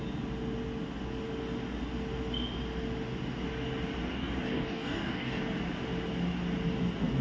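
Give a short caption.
Steady machine hum and rushing noise, as from a fan or air conditioner running, with a faint tone that pulses on and off evenly over it.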